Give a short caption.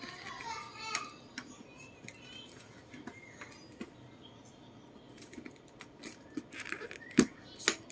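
A leather handbag being handled: scattered soft clicks and taps.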